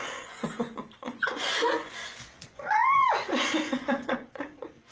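A person laughing, with one short, high squeal that rises and then falls about three seconds in.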